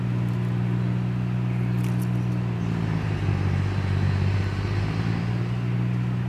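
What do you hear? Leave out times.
A motor or engine runs steadily with a low hum.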